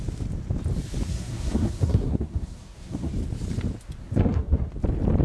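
Wind buffeting the microphone in uneven gusts, a loud low rumble that dips briefly twice and is strongest near the end, with rustling of the bush an African elephant is feeding from.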